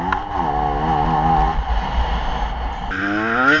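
KTM EXC 125 two-stroke enduro motorcycle under way, its engine pitch wavering as the throttle is worked, then rising steeply about three seconds in as it revs up and accelerates.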